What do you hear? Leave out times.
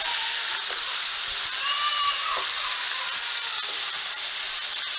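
Chicken pieces in green masala sizzling steadily as they fry in oil in a flat pan, with a metal spatula clicking and scraping against the pan now and then as the pieces are turned.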